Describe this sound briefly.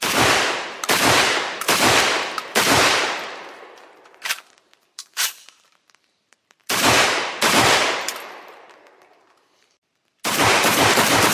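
Vepr 12 semi-automatic 12-gauge shotgun firing outdoors: a quick string of about five shots, a couple of faint clicks, two more shots.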